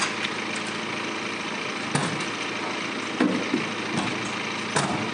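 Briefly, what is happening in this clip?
A Mercedes-Benz Sprinter van's engine idling steadily, with several knocks and thuds from its doors as people climb in.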